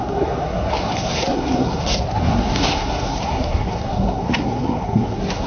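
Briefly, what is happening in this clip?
Shallow water splashing and trickling as a plastic basket of small fish is dipped and rinsed at the water's edge, a steady watery wash with a few faint clicks.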